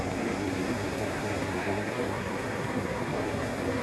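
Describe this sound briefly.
Heavy diesel engines of a tractor and a loaded Volvo truck running steadily under load while the truck is pulled out of boggy ground.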